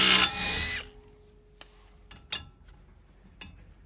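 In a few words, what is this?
impact wrench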